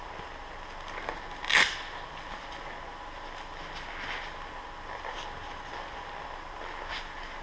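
Rustling and scraping of fingerless riding gloves being pulled on and a leather jacket shifting close to the microphone, with one louder scrape about two seconds in and a few soft ticks, over a faint steady hum.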